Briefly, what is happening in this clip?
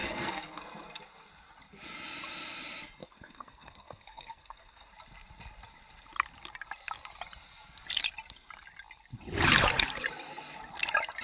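Scuba diver breathing through a regulator underwater: a short hissing inhale.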